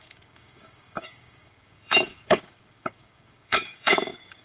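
A heavy steel cleaver coming down on garlic cloves on a wooden chopping block: sharp chops with a short metallic ring, four strong strikes in two quick pairs and a couple of light taps.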